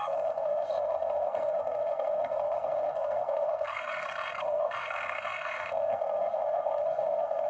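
Electric gear motors of a Huina radio-controlled toy excavator whining steadily as the boom and bucket move. A higher, fuller whine comes in twice for about a second each, about three and a half and four and a half seconds in, as other motors join.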